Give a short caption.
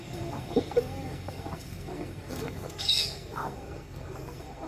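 A flock of hens and roosters clucking as they feed: short, low clucks scattered throughout.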